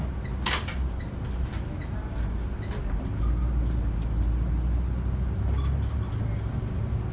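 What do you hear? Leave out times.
Inside a Volvo city bus on the move.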